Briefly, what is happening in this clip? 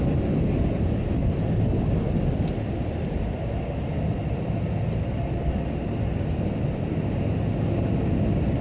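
Wind buffeting an action camera's microphone on the outside of a moving 2013 Jeep Wrangler JK, over a low, steady engine hum as the Jeep drives across beach sand.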